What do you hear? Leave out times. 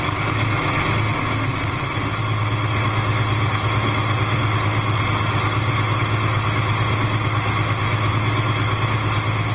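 Loud, close sound of an International 1066 pulling tractor's diesel engine running steadily at low speed.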